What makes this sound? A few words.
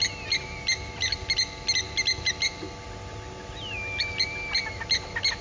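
lapwing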